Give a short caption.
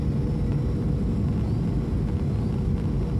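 Steady cabin noise inside a Boeing 737-300 on descent: a deep engine and airflow rumble with a faint steady whine above it.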